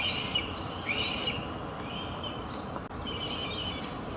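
A small bird calls in a series of short, repeated chirps over a steady background hum.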